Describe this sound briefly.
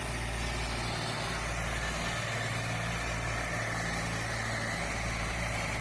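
Tractor diesel engines running hard under a heavy load, pulling a fully loaded sugarcane trolley, with a steady low engine drone.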